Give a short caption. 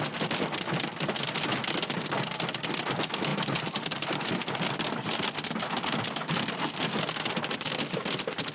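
Hail and heavy rain hitting a car's roof and windshield, heard from inside the cabin: a steady, dense patter of small impacts with no let-up.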